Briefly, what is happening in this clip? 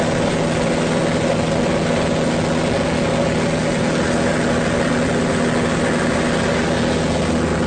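Pitts Special biplane's piston engine and propeller running steadily, heard from inside the canopied cockpit in flight.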